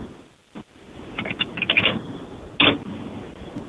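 A few faint computer keyboard keystrokes: a quick cluster of clicks in the middle, then one more sharper click a little later.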